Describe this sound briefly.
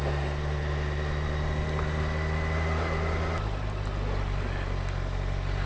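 Motorcycle engine running steadily under way.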